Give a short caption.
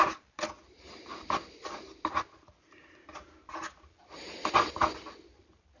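A paintbrush stirring black into paint on a palette: faint, irregular scratching and rubbing strokes.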